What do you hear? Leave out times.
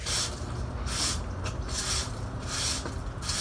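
Broom sweeping a hard patio floor.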